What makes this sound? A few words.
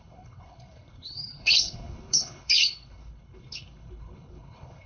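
lovebird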